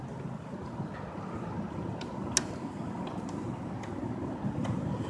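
Hands handling a radio-controlled floatplane model: a few light ticks and one sharp click a little under two and a half seconds in, over faint steady background noise.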